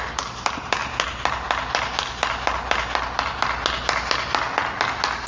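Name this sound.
hand clapping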